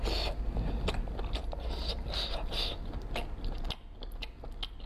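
Close-miked eating: wet slurping and sucking of food dripping with broth, mixed with sharp mouth clicks and chewing; quieter after about four seconds.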